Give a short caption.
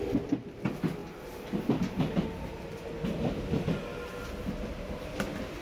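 Tokyu 9000 series electric train running, heard from inside the car.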